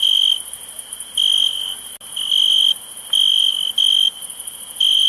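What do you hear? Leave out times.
Insects chirping.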